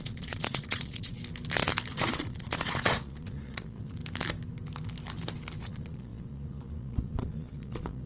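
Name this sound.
foil wrapper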